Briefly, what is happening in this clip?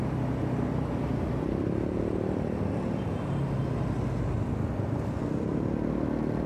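Motorcycle engine running while riding, with a steady rush of road and wind noise.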